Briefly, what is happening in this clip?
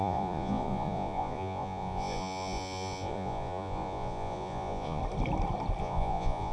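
Scuba diver breathing through a regulator underwater.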